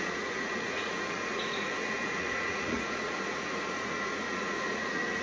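Electric stand mixer running steadily with a motor whine while it mixes cake batter, with a sharp click right at the start.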